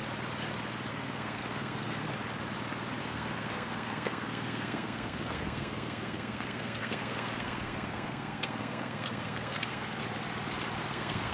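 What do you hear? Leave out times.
Shallow floodwater running steadily over ground and road, with a few brief sharp clicks.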